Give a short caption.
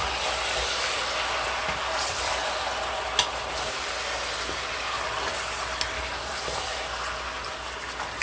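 Chicken pieces searing in hot avocado oil in a stainless steel pot: a steady sizzle.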